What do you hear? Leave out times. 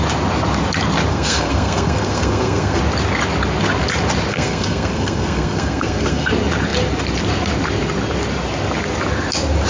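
A person chewing food, with frequent small wet mouth clicks and smacks.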